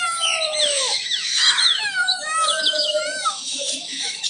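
Kittens mewing repeatedly, many short high-pitched calls that rise and then fall, several overlapping at once.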